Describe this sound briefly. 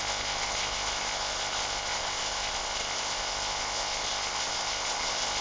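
Wilesco D415 model steam tractor's steam engine running fast under live steam, a rapid mechanical chatter with a rattling vibration that the owner thinks comes from the drive wheel.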